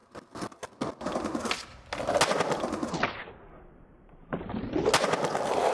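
Skateboard on pavement: a run of quick clicks, then wheels rolling, with a sharp pop about two seconds in. The rolling drops away while the board is in the air, then a loud landing clack comes about five seconds in, followed by steady rolling.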